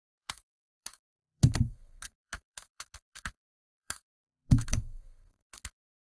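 Computer mouse and keyboard clicks: scattered single light clicks, with two heavier knocking key or button presses, one a little under one and a half seconds in and one near four and a half seconds in.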